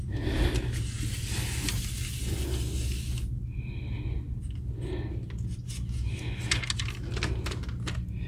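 John Deere 3038e's three-cylinder diesel engine idling steadily as a low hum, with scattered clicks and rustles of handling close to the microphone.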